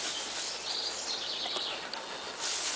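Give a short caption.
Dry cut grass rustling as dogs tramp and dig through the heap, with birds chirping now and then in the background.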